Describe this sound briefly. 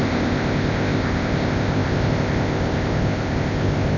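Sea surf breaking on rocks below the headland: a steady, low rushing wash of waves.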